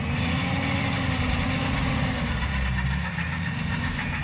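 Mitsubishi L200's 2.5 DI-D diesel engine running under light throttle, its revs swelling and easing in slow waves, while the truck is held on a recovery line on a steep slope.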